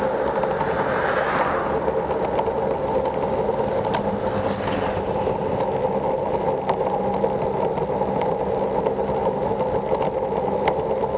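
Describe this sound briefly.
Xiaomi Mijia M365 electric scooter ridden at about 22 km/h on a wet street.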